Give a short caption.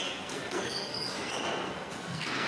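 Squash rally.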